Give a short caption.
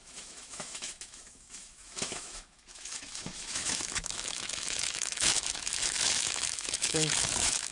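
Clear plastic packaging bag crinkling and crackling as it is handled, with a burlap bag inside.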